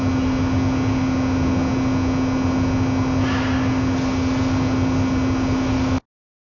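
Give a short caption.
Steady hum from a panda cam's audio feed: one strong low-pitched tone and fainter steady tones over a constant hiss.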